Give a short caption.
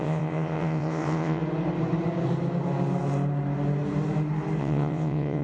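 Toyota Altis one-make race cars' engines accelerating out of a corner, their note rising in pitch, over a steady low drone.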